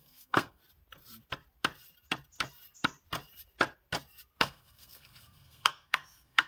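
Sharp, irregular knocks and taps on a wooden workpiece mounted in a wood lathe's chuck, about two or three a second, as it is handled and set. A low steady hum comes in briefly about four and a half seconds in.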